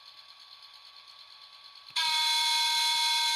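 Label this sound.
model train horn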